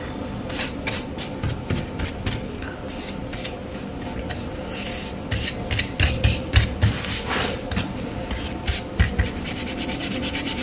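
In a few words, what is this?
brush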